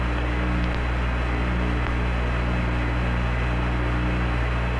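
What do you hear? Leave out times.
Steady hum and hiss of an open air-to-ground radio link.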